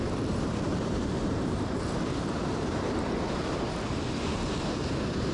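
Ocean surf breaking and washing up the beach, a steady rush with wind buffeting the microphone.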